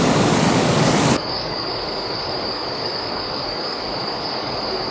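A loud rushing noise cuts off abruptly about a second in. It leaves quieter outdoor ambience with a steady high insect drone, like crickets.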